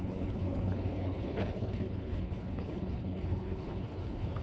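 A steady low engine drone with a constant hum.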